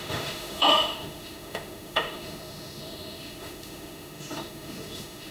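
A few light metallic clicks and taps as hands work a mounting bolt and its hardware on a small motorcycle frame. The sharpest click comes about half a second in, with quieter ones a second later and again near the end.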